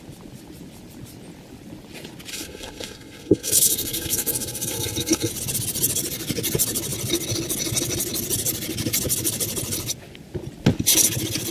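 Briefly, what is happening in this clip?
Sharpening stone on the guide rod of a Hapstone R2 sharpener, rasping back and forth along a clamped knife blade in rapid strokes, sped up threefold.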